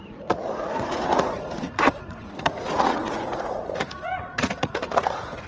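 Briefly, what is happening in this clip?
Skateboard wheels rolling over a concrete skate bowl, broken by sharp clacks of the board.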